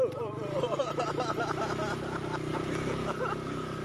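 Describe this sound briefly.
Quad bike (ATV) engine running steadily under way.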